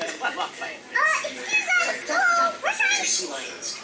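A child's high-pitched voice speaking and vocalising in play, louder from about a second in.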